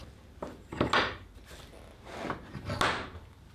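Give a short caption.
Small plywood bench-dog plates set down and slid on a plywood workbench top: about five short wooden knocks and scrapes.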